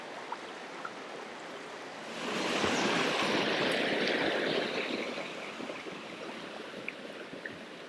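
Shallow river running over stones, with a louder rush of water for about three seconds, starting a little under two and a half seconds in.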